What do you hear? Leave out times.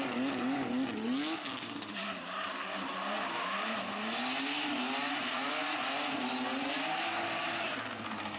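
Drift car's engine revving hard, its pitch rising and falling in quick repeated waves as the throttle is worked through the slides, over a constant screech of spinning, sliding tyres.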